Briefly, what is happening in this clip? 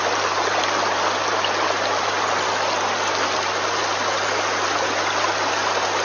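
Shallow stream running over a bed of pebbles and stones: a soft, steady flowing-water sound.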